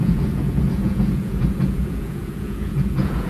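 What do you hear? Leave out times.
DE10 diesel locomotive hauling a 12-series passenger coach past.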